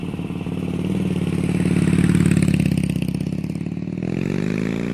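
Harley-Davidson V-twin motorcycle engine running with a fast, even pulse. The revs swell and ease off, then climb again near the end.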